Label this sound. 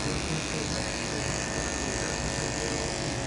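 hair clipper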